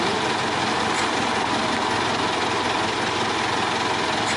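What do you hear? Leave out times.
Car driving through town streets: steady engine and road noise.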